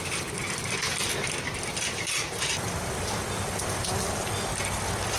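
Bicycle being pushed along on foot: scattered light metallic clicks and rattles at irregular intervals over a steady low background.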